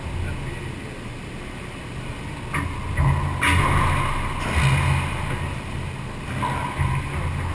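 Racquetball rally: a few sharp cracks of racquets hitting the ball and the ball striking the court walls, ringing in the enclosed court. The loudest crack comes about halfway through.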